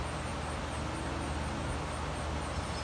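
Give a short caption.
Outdoor background.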